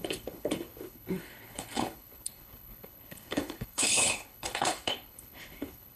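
Hard plastic craft supplies being rummaged through and knocked together: a string of light clicks and clacks, with a louder, longer burst of handling noise about four seconds in.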